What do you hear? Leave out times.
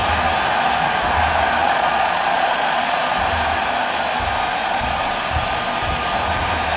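Several handheld leaf blowers running together: a steady rush of blown air that slowly fades.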